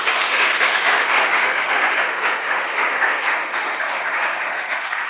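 Audience applauding: many hands clapping in a dense, steady patter that eases off near the end.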